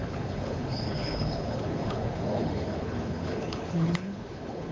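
Steady mechanical background noise, with a brief high whistle-like tone about a second in and a few sharp clicks around four seconds.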